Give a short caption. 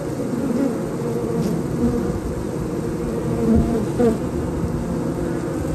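Honey bees buzzing at a busy hive entrance: a dense, steady hum of many wingbeats, with single bees' buzz briefly rising and falling as they fly close by.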